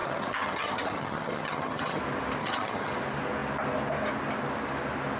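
Handling of a large stainless steel rice warmer: a run of sharp clicks and knocks as its lid is opened and the rice paddle is taken from its cup, the loudest about half a second in. A steady low hum runs underneath.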